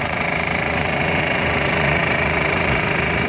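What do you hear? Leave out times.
Bruce SGV-400 vibratory hammer running, vibrating a steel sheet pile down, together with its hydraulic power pack's engine: a loud, steady hum with a fine low rattle.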